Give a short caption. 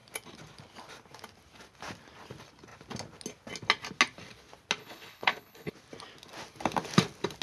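Irregular metallic clinks and knocks of an adjustable wrench and hands working a wheelbarrow wheel's metal rim, hub and tyre.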